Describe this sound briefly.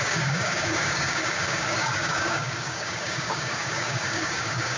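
Kitchen knife cutting potatoes on a round wooden chopping board: a few single sharp taps.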